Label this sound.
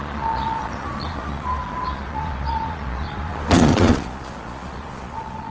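van door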